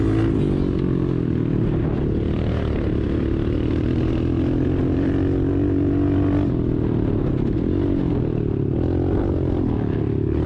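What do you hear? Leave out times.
Pit bike engine running as the bike is ridden, its revs rising and falling continuously.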